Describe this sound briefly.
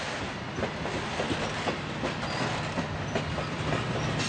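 Freight cars rolling past close by: a steady rumble of steel wheels on rail, full of rapid clicking and clatter, with high-pitched wheel squeal coming and going as the cars take the curve.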